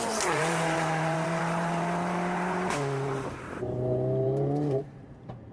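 Mercedes-AMG A45 S's Stage 2-tuned turbocharged four-cylinder engine pulling hard under acceleration, its note rising slowly. The note drops at upshifts about three seconds in and again about five seconds in, with a sharp crack at the first shift.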